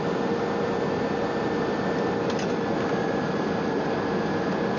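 Cabin noise of a Boeing jet airliner low on its landing approach: a steady rush of engine and airflow with a constant hum and a fainter high whine.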